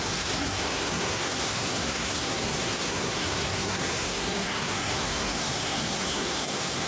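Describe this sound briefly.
Air carbon arc gouging (carbon planing) on steel castings: a loud, continuous hiss of the arc and its compressed-air jet blasting molten metal away, with a steady low electrical hum underneath.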